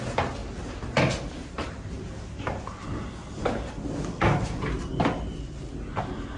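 Footsteps on a cleated wooden plank ramp: a series of knocks at walking pace, about one every second.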